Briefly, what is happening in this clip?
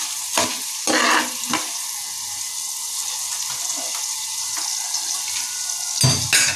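Mustard seeds, fenugreek and split chana and urad dal frying in hot oil in a pressure cooker for a tempering. The oil sizzles steadily.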